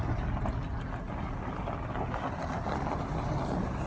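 Car driving slowly, with steady tyre and engine noise heard from inside the cabin.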